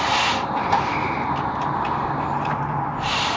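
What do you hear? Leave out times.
Quick metallic clicks and taps from hand work on the exhaust pipe clamp hardware, fitted to cure a rattling exhaust valve.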